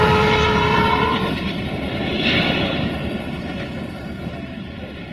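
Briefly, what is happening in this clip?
Passenger coaches of a diesel-hauled train rolling past close by on jointed track. The rumble and rail noise fade steadily as the train pulls away round a curve.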